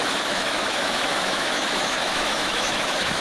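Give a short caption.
Shallow creek running fast over a rocky bed: a steady rush and babble of flowing water.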